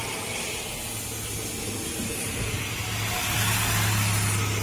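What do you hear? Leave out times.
Arriva LINT 41 diesel multiple unit pulling into the station.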